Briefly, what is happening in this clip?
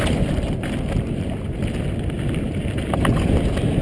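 Mountain bike ridden fast down a rocky dirt singletrack: wind buffeting the action camera's microphone over the crunch and rattle of tyres on dirt and loose stones, with a few sharp clicks.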